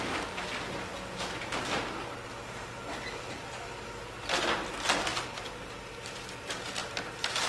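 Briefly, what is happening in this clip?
Volvo wheeled excavator's diesel engine running steadily while it tears down a timber house, with bursts of cracking, splintering and crashing wood as boards and walls give way.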